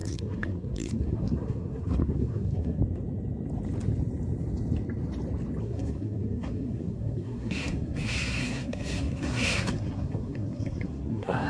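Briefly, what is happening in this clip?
Wind rumbling on the microphone over gently lapping sea water.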